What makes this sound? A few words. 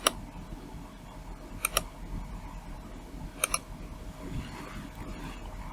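computer mouse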